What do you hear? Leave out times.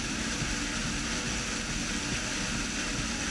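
New Holland CR8070 combine harvester working through standing maize, its corn header taking in the rows: steady machine noise with a thin high whine over it.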